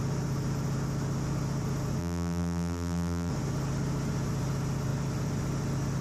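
North American Harvard's Pratt & Whitney R-1340 Wasp radial engine running steadily in cruise, heard from inside the cockpit over a steady rush of air.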